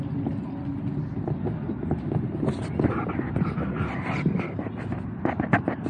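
A person walking on a paved sidewalk: footsteps and handling rumble on a handheld camera, with sharper clicks near the end.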